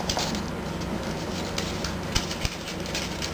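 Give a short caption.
A sheet of origami paper being folded and creased by hand, rustling and crinkling in irregular short crackles, busier in a couple of stretches.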